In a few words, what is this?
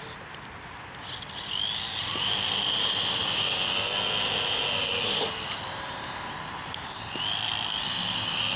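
RC airplane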